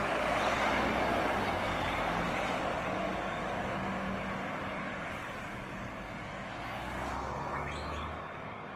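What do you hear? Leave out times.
Trucks with open exhausts running, their engine noise swelling and fading.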